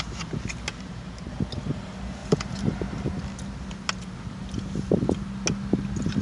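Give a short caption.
Close-up chewing of a mouthful of salad, with scattered small wet clicks and crunches of lettuce over a low steady rumble.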